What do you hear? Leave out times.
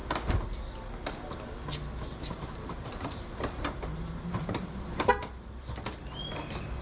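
Steady low vehicle engine hum with scattered clicks and knocks.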